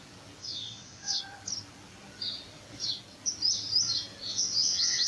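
Bird chirping: short, high, downward-sweeping chirps, a few scattered at first, then a quick run of them, about four a second, near the end.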